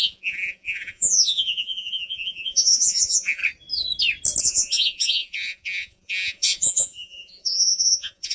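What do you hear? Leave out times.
A caged tledekan gunung, a blue-and-orange flycatcher, singing nonstop: a rapid, varied run of high sliding whistles, chirps and trills with only brief breaks.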